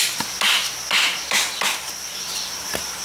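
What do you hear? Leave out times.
A wooden stake being sharpened with repeated chopping strokes against a log.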